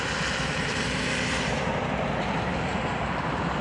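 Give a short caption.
Union Pacific freight train of loaded flatcars rolling past: a steady rumble and clatter of wheels on the rails.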